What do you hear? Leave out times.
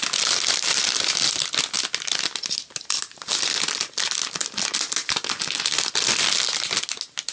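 Thin clear plastic bag crinkling as it is handled.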